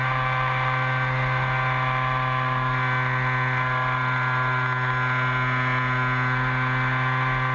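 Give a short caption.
Skywalker RC plane's electric motor and propeller, heard from on board, running with a steady whine.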